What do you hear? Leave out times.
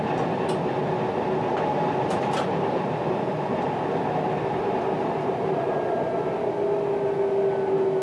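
Electric multiple unit running on the rails, its motor whine falling slowly in pitch as the train slows down.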